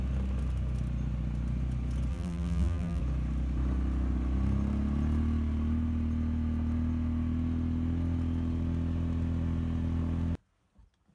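Vehicle engine running with road noise, heard from inside the cabin while driving on a dirt track. The engine pitch rises about four and a half seconds in as it speeds up. The sound cuts off suddenly near the end.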